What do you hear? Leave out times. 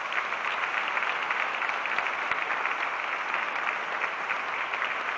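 Large audience applauding.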